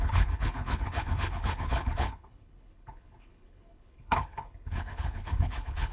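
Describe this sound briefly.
Peeled apples being grated on the coarse side of a box grater: fast, even rasping strokes.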